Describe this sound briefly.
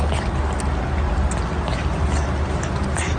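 Kitten lapping milk from a bowl: a run of small, irregular wet clicks of the tongue, over a low steady hum.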